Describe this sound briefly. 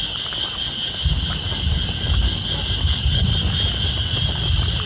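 Steady high-pitched chorus of insects in the evening forest.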